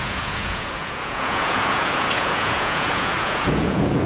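Storm wind blowing across the microphone. A gust swells about one and a half seconds in, and a heavier low buffeting rumble comes in near the end.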